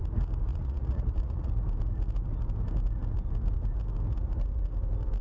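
Loud, steady low road noise of a car driving at highway speed, picked up by a dashcam.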